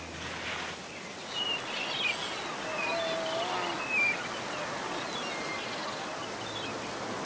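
Waterfall on a salmon river rushing steadily, with gulls giving short, high calls over it several times, mostly between about one and a half and four and a half seconds in.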